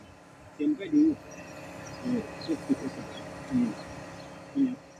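Compressed-air gravity-feed spray paint gun hissing in a loud burst that cuts off just after the start. After it, quiet voices talk in the background.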